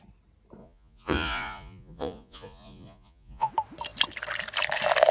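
A few swallowing gulps, a brief sharp sound about a second in, then fizzy Fanta soda poured from the can into a glass, splashing and fizzing with many tiny pops for the last two seconds.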